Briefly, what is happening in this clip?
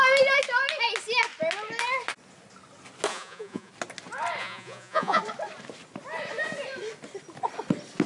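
Players' voices calling out and shouting in short bursts across an open yard during a wiffle ball game, with several sharp knocks scattered between them.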